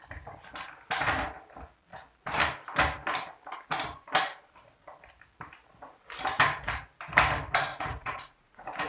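Bicycle rear wheel and chain being handled and fitted into the frame: irregular metallic clinks, knocks and chain rattles, in several clusters.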